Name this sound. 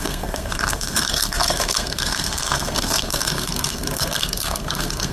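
card pack wrapper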